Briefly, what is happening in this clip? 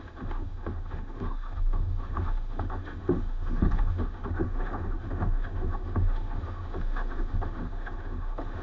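Choppy water slapping irregularly against a plastic kayak hull, over a steady low rumble.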